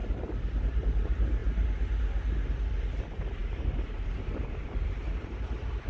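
Wind buffeting the microphone: a rough, uneven rumble with a hiss above it, steady throughout.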